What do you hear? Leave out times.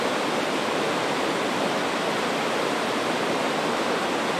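River rapids rushing over rocks: a steady, unbroken rush of whitewater.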